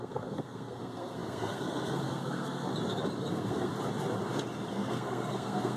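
Open-sided safari ride truck running as it drives along, a steady engine and road rumble that grows a little louder a second or two in.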